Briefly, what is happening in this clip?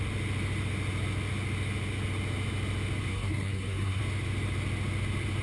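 Propeller aircraft's piston engine running at a steady cruise, a constant low drone heard from inside the cabin.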